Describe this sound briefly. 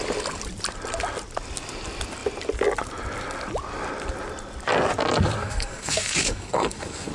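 A cast net being shaken out and handled on a concrete dock: irregular clattering and knocks from its lead weights and rope against the concrete.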